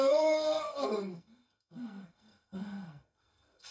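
A man's drawn-out cry of pain, about a second long, then three short groans, as the electrode pads of a labour-pain simulator make his belly muscles contract.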